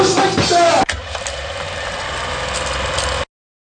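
A live rock band playing for about the first second, cut off by a sharp click as the VHS recording ends; the steady hiss and low hum of blank videotape follow, stopping abruptly into silence about three and a half seconds in.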